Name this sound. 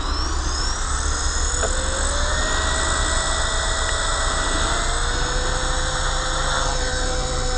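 RC helicopter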